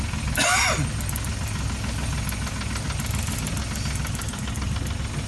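Boat engine idling with a steady low rumble. A brief cry, falling in pitch, cuts across it about half a second in.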